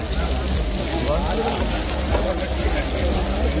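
Voices talking over a steady low hum; the hum drops away near the end.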